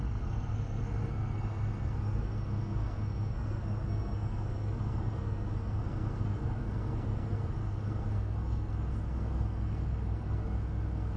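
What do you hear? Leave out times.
Fokker 100's rear-mounted Rolls-Royce Tay turbofans running at taxi power, heard from inside the cabin: a steady low rumble under a high engine whine.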